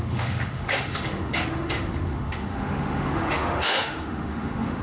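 Steel upright of a Strength Shop Riot Yoke being handled and tipped onto its side, knocking and clanking several times, with the loudest clank about four seconds in.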